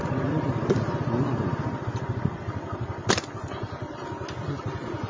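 A small engine running steadily nearby, a rapid low chugging that fades near the end, with a single sharp click a little before three and a half seconds in.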